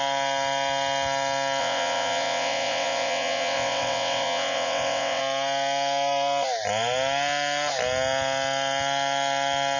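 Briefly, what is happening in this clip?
Stihl 070 two-stroke chainsaw ripping lengthwise through a yakal hardwood log.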